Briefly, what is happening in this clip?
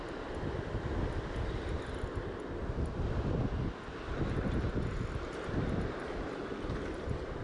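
River water rushing over rocks, a steady noise, with wind buffeting the microphone in gusts that swell and drop in a low rumble.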